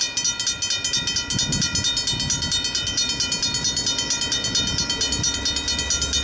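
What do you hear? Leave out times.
Griswold mechanical level-crossing bells ringing in a fast, even rhythm while a diesel-hauled freight train approaches.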